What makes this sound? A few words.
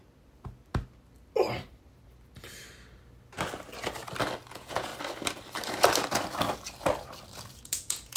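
packaging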